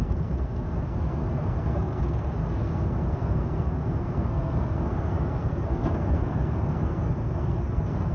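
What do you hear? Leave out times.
Jet airliner cabin noise during takeoff: the steady, loud rumble of the engines at takeoff power as the plane leaves the runway and climbs.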